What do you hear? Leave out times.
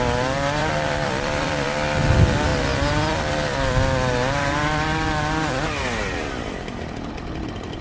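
Chainsaw running, its engine note wavering up and down as it works.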